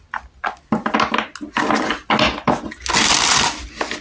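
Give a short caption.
A deck of tarot cards being shuffled by hand.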